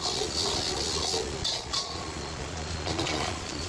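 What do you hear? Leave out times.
Metal ladle scraping and clanking against an iron wok as fried rice is stir-fried over a gas burner.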